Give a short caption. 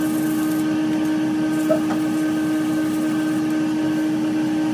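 Sandpaper rubbed by hand in quick back-and-forth strokes over a cured filler patch on a fiberglass tub surround, sanding it flush. A steady droning hum runs underneath.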